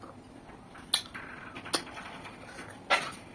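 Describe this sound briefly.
Close-up eating sounds of someone chewing rice and chicken curry eaten by hand: soft wet chewing with sharp lip smacks.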